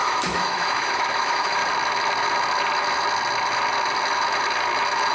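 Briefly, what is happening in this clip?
Kingsbury 23 tapping unit running through its cycle: a steady machine whine of motor and gearing.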